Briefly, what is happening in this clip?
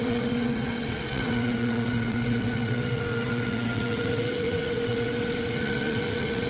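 Cabinet factory machinery running steadily.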